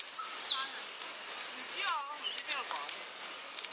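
A bird singing short whistled notes that fall in pitch, again and again about every second, over the crinkle and rustle of foil and plastic being handled.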